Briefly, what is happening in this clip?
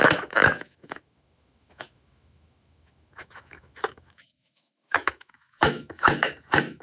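Slime-filled rubber balloon crackling and clicking as fingers squeeze and handle it, in two runs of rapid crackles separated by a short pause.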